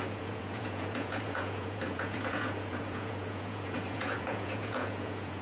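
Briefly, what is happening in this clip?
Soft, irregular clicks and rustles from kittens nursing and shifting on a blanket, over a steady low hum.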